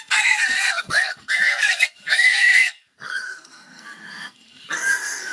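Vietnamese pot-bellied boar squealing while held down on its back: loud, high, wavering squeals for about three seconds, then fainter squeals.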